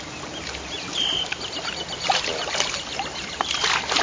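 Lake water trickling and lapping around a giant Siamese carp resting in a landing net, with a few small splashes.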